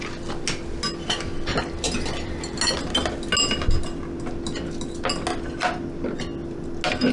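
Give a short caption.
Metal spoons and forks clinking and scraping against ceramic bowls and plates: many small, irregular clinks with a brief ring.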